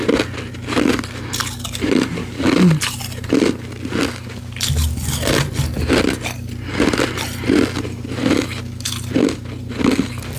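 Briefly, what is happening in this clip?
Refrozen powdery ice being chewed.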